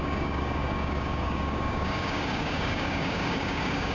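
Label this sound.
helicopter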